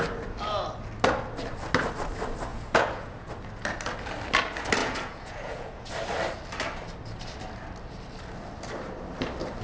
E Cache La Poudre St, Colorado Springs, CO, USA - Sunday Night Skating
South Hall Residents skating on a warm night. Zoom H1 placed in the inner courtyard of South Hall about 4ft off the ground on a tripod. No dead cat used.